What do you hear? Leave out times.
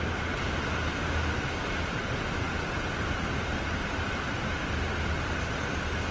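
Steady outdoor background noise picked up by a GoPro, with a low rumble underneath and a constant high hum.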